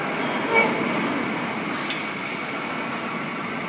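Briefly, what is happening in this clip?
Electric split-frame pipe cutting and beveling machine running on a steel pipe, its rotating ring carrying the cutter around and cutting, with a steady high whine and scattered clicks of metal chips.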